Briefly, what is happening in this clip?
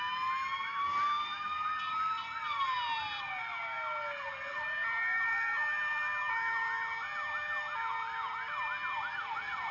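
Several sirens of passing fire-service trucks and ambulances sounding at once, their overlapping wails rising and falling.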